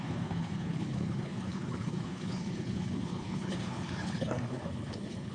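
A motor running steadily with a low, even hum. A few light clicks come near the end.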